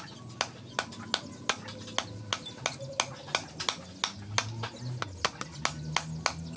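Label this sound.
chopping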